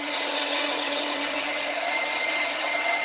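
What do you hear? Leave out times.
Electric 12V two-stage inflatable pump's centrifugal fan stage running steadily, a constant motor hum with airy whirring over it. Its outlet is plugged, so the fan moves little air and draws less current.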